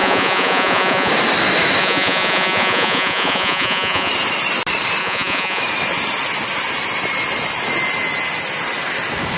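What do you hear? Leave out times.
F/A-18 Hornet jet engines running on a carrier flight deck.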